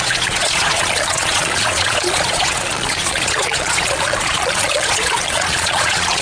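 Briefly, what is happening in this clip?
A stream of water pouring steadily into a shallow tub of standing water, splashing, as a small plastic toy train is rinsed under the flow by hand.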